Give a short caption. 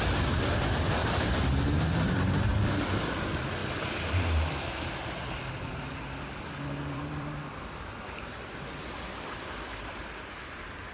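Cars wading through a flooded ford: water rushing and splashing around the wheels, with engines revving in low gear, the note rising several times as they accelerate.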